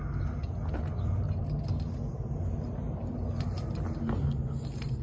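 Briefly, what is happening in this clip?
Footsteps crunching over broken tile and rubble, with scattered sharp clicks and clinks of debris shifting underfoot, over a steady low rumble.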